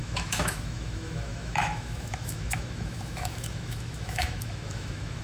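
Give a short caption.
Scattered clicks and knocks of kitchen utensils on a stainless steel pot and containers as a lump of butter is spooned in.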